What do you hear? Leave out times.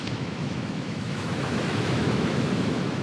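Small sea wave breaking and washing up a sandy beach.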